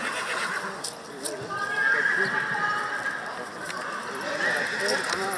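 A horse whinnying: one long call about one and a half seconds in and another near the end, with voices in the background.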